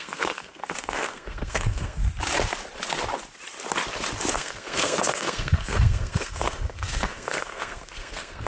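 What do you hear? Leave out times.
Footsteps through dry grass and brush.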